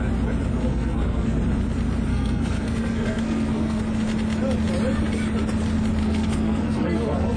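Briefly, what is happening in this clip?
Inside an Alexander Dennis Enviro400 MMC double-decker bus on the move: a steady low drone of its Cummins six-cylinder diesel engine mixed with road and cabin noise.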